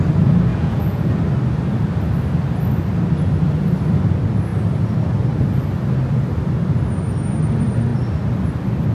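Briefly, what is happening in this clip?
Busy street traffic.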